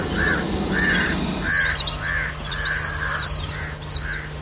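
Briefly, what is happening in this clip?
Several birds calling over and over.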